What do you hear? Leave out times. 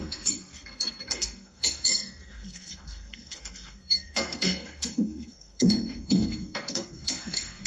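Steel lathe chuck being fitted by hand onto the headstock spindle flange: many irregular metal clinks and clicks as the chuck body, the wrench and the mounting nuts knock together and are tightened.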